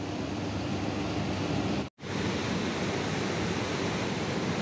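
Steady machine hum and noise of hydroelectric generating units running inside a power house. About one and a half seconds in there is a sudden cut to loud, even rushing of white water churning through a channel.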